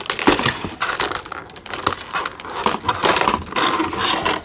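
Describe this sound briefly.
Clear plastic packaging tray crinkling and crackling.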